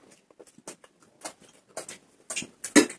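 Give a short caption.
Close-up eating sounds at a shared meal: chewing and lip-smacking in a string of short, irregular wet clicks, with light taps from a plastic serving spoon and plates.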